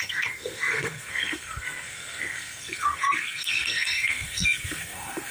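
Young puppies whimpering and squeaking: many short, high-pitched cries one after another, with a few sharp clicks among them.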